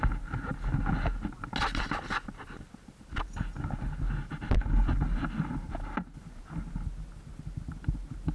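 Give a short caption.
Horses' hooves clopping at a walk: an uneven run of knocks.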